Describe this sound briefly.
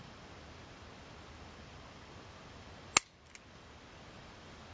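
Six sharp cracks from a Walther P22 .22 pistol firing CCI Stinger rounds at a steel target. The shots are unevenly spaced.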